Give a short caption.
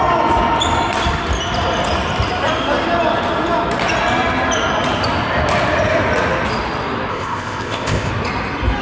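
Badminton doubles rallies in a large echoing sports hall: repeated sharp clicks of rackets striking the shuttlecock and footfalls on the wooden court, with voices and chatter from players around the hall.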